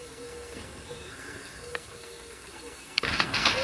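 A dove cooing, a repeated phrase of a long coo set between short ones, coming about every two seconds. Near the end a loud rustling noise sets in and covers it.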